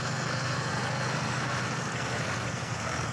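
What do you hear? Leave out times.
Small farm tractor engine running steadily while towing a trailer, with a rapid, even beat.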